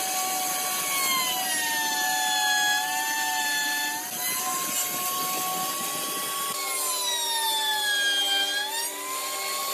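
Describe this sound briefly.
1850-watt electric wood router running and cutting wood, its motor whine dropping in pitch as the bit bites into the cut and rising again as it comes free, over and over.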